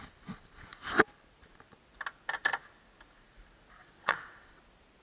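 Scattered footsteps and scuffs, a few short irregular crunches and clicks, the loudest about a second in and another sharp one about four seconds in.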